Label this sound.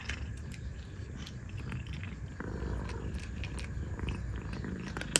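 cat eating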